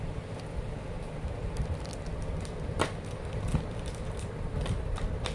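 Foil-wrapped chocolate bars handled and set into a plastic tray: scattered light clicks and crinkles, the sharpest about three seconds in, over a steady low rumble.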